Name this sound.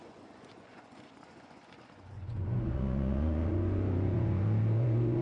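race car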